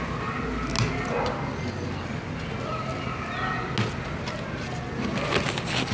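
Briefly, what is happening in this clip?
Several sharp, separate clicks over a faint background.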